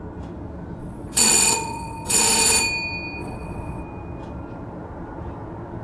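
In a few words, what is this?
buzzer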